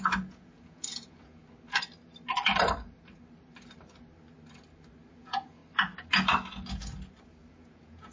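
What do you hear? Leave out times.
Hand ratchet and socket clicking and clinking in short irregular bursts while tightening the nuts on new leaf-spring U-bolts on a pickup's rear axle.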